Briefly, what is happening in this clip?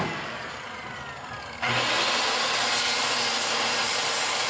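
A few knocks as the timber and saw are set in place.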